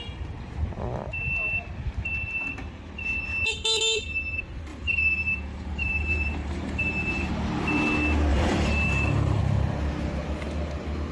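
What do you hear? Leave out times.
An electric scooter's horn sounding in two short toots.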